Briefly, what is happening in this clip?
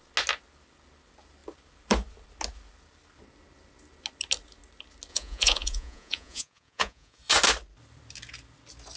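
Scattered clicks, knocks and short rattles of hand tools on metal fittings as an old Philips tape recorder's wooden cabinet is taken apart: a knob pulled off, a small ratchet wrench turning a nut, and an adjustable wrench loosening a speaker bracket.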